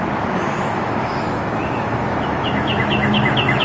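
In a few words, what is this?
songbird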